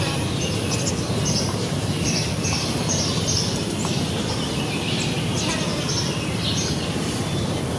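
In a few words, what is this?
ambience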